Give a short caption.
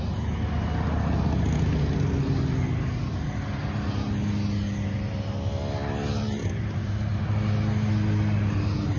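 A stream of motorcycles riding past one after another, engines running steadily.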